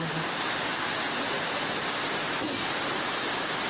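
A steady, even rushing hiss, with a brief murmur of voices at the start and once more past the middle.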